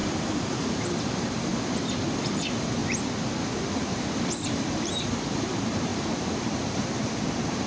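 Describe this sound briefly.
Steady rush of flowing river water.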